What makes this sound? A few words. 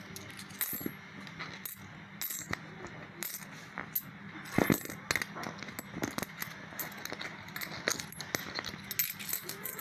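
coins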